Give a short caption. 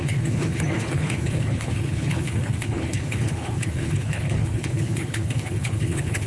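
Steady low drone inside the cab of a VL10 electric locomotive, its machinery running continuously with a fainter steady tone above the hum.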